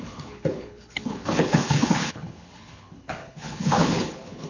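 Cardboard box scraping and crumpling as a husky and a malamute bite and paw at it, in two bouts, about one and a half seconds in and again about four seconds in.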